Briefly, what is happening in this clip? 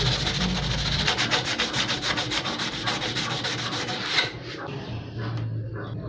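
Sandpaper rubbed by hand over the steel blade of a rusty pruner shear to take off rust, with a few sharp clicks along the way.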